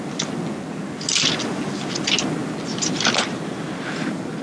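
A few short rustles and soft clicks over a steady room hum: a person moving up to a lectern and handling a book.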